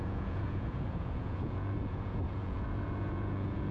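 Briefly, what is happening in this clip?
Motorcycle running along the road, a steady engine hum under a loud, even rush of road noise.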